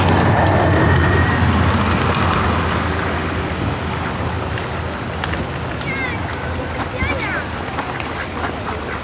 Poznan, Morasko, UAM Campus UAM - at the frozen pond
a few dozen ducks and a few swans occupying a frozen pond. lots of strollers around the area due to very warm Sunday.